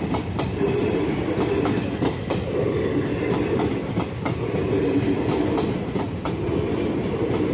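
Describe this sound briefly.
Indian Railways express train's passenger coaches rolling past at close range: a continuous rumble with the wheels clattering over the rail joints in a repeating pulse.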